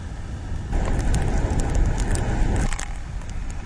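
Motorcycle engines running with a steady low rumble and scattered crackling clicks. A louder rush of noise swells from about a second in and drops off just before three seconds.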